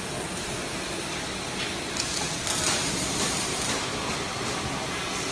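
Factory-floor din in a truck-building hall: a steady rumble of machinery with a few short, sharp noisy bursts, about two seconds in, about three seconds in and near the end.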